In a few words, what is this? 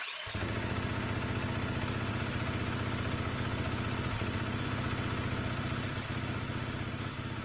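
motorcycle engine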